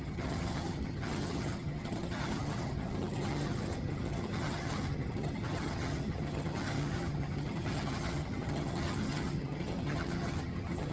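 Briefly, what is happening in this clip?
Freight car wheels hitting a railroad diamond crossing hard and fast: a continuous rapid run of clacks and bangs over the steady rumble of a fast-moving freight train.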